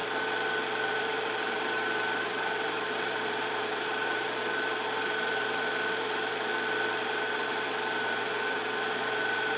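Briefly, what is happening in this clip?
Film projector running: a steady mechanical whir with two constant hums, one mid-pitched and one high, over a hiss.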